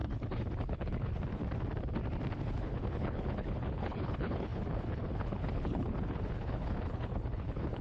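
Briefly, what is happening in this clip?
A river water taxi's outboard engine running at cruising speed, heard from inside the boat's cabin, mixed with wind buffeting the microphone and water rushing past the hull.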